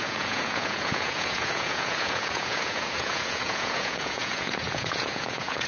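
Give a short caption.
Heavy rain falling steadily on a flooded road, a dense, even hiss of drops striking water and wet ground.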